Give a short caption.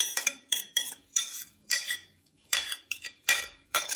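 A metal spoon clinking and scraping against the rim of a bowl in a long run of sharp taps, many in quick pairs, as the last of the egg-and-milk mixture is scraped out of the bowl.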